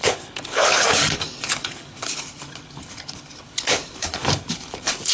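A paper trimmer's blade sliding through cardstock in one quick stroke about half a second in, then clicks and rustles of cardstock and photos being handled and laid down, with a loud short swipe of paper near the end.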